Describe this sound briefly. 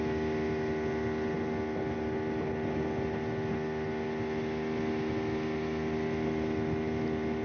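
Motorboat engine running steadily under way, holding an even pitch.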